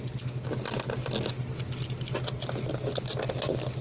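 Light clicks and rattles of wires, a small screwdriver and a plastic smoke detector base being handled as wires are fitted to its terminal screws, over a steady low hum.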